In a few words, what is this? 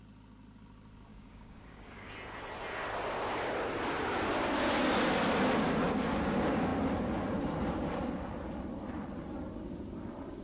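backhoe engine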